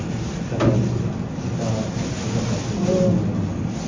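Indistinct murmur of several people's voices in a large room, over a steady hiss.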